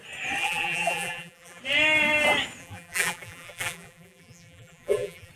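A goat bleating twice, the second call louder and clearer, followed by a few sharp clicks.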